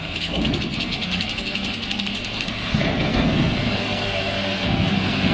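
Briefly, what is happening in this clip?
Diesel engine of a heavily loaded cargo truck pulling up a steel loading ramp under load.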